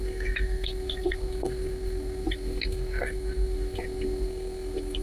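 A steady, quiet electrical hum on one constant pitch, with faint scattered small clicks and ticks of a man eating with his fingers and chewing.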